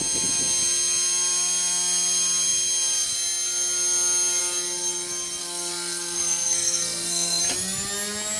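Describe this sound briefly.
Hotpoint washing machine's universal brush motor, powered directly through a variac, running at high speed and spinning the tub: a steady whine with many overtones.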